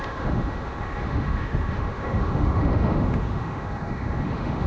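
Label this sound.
RC boat motor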